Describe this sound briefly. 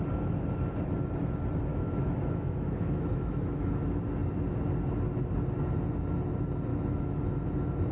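Cabin noise of an Airbus A320-family jet airliner in flight: the steady drone of the engines and rushing air, with a constant hum and a fainter high whine running through it.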